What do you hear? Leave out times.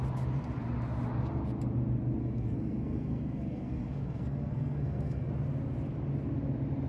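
Chevrolet El Camino engine idling steadily.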